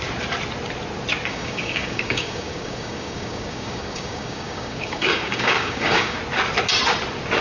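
Close-up crunching of a crisp tortilla chip being chewed. A quick run of sharp crunches starts about four and a half seconds in, after a few faint clicks.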